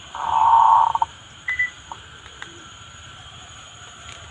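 Zebra dove (perkutut) call played from a small MP3 speaker as a lure: one loud call about a second long, ending in a few quick pulses, then a faint background with a few small ticks.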